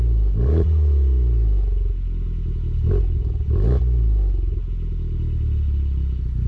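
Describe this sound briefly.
Honda Civic Type R's 2.0-litre turbocharged four-cylinder through a GReddy Supreme SP straight-through cat-back exhaust, with a 3-inch front pipe.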